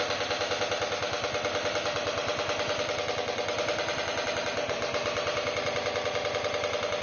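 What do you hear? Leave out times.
Caterpillar backhoe loader's hydraulic breaker hammering rock, a rapid, steady, unbroken run of blows like machine-gun fire.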